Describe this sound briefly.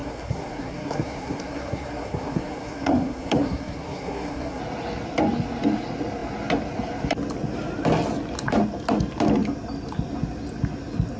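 Water boiling in a steel handi.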